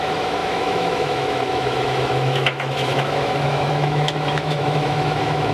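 Electric fan running steadily with a whirring hum, with a few light clicks about halfway through.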